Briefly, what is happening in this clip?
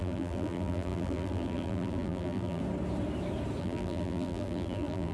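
A steady low background rumble.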